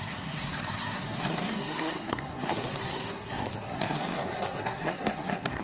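Demolition derby cars' engines running loud and revving as the cars shove against each other, with a few sharp knocks about four and a half seconds in.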